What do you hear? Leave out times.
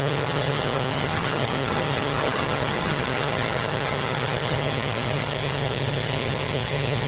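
Model train running on the layout: a steady electric motor hum that swells and fades slightly, over the rolling noise of wheels on the track.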